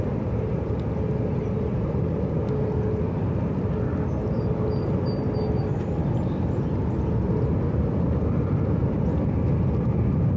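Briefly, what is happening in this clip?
Jet engines of a LATAM Boeing 787 airliner at takeoff power on the runway.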